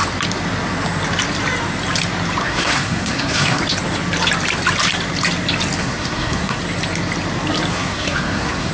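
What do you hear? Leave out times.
Hands washing and scrubbing a slab of raw pork belly in an aluminium basin of water: sloshing and trickling water with scattered small clicks and scrapes against the metal.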